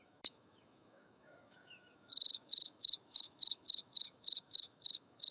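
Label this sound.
insect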